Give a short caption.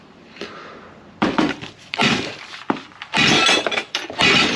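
About eight hard, irregular blows with clattering and cracking: a fibreglass part being bashed and smashed in anger.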